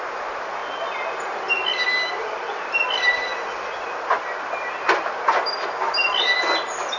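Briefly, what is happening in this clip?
Blue jay giving its squeaky-gate or rusty pump-handle call.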